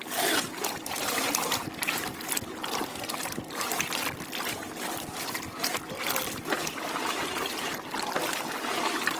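Thick mutton karahi gravy bubbling as it simmers in the pot, a steady rough hiss studded with many small pops.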